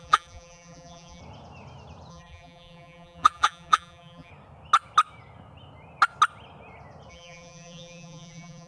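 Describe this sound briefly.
Hen-turkey sounds from a turkey call: scattered sharp clucks in ones, twos and threes.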